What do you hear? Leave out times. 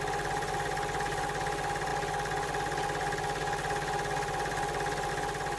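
Steady mechanical whirring with a fast, even clatter and a high whine, like a small motor running.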